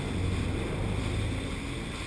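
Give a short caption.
Boat on the open sea: a steady low rumble of the engine under wind and wave noise.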